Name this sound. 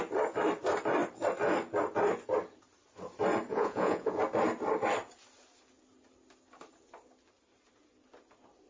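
sawing plastic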